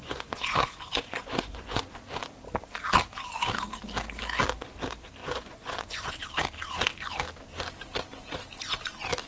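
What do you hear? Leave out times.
Close-miked crunching of freezer frost and frozen ice being bitten and chewed.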